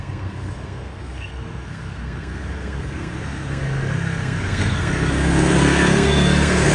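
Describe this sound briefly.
Motor scooters passing close by on a narrow street.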